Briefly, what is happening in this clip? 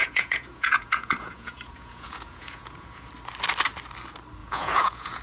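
Plastic sequins, glitter and tiny beads rustling and clicking as hands scoop and sift them over slime in a glass bowl.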